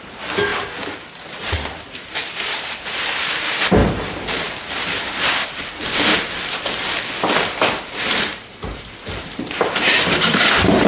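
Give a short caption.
Plastic wrapping crinkling and rustling while a pillar drill is unpacked from its box, with scattered knocks of the cast-iron parts and packing.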